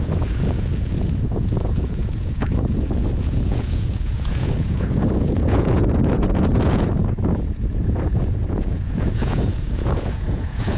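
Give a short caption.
Strong wind buffeting the camera microphone: a loud, steady, low rumble with uneven gusts.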